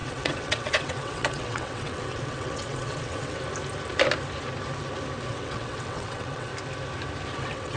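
Vegetables sizzling and simmering in a cast-iron Dutch oven as broth is poured in. There are a few light clicks early on and a louder knock about four seconds in.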